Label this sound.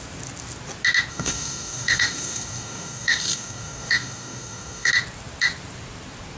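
Geiger counter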